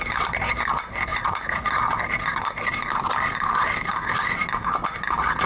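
A stack of small metal rings handled close to the microphone, clinking and scraping against each other in a quick, dense run of small clicks with a faint metallic ringing.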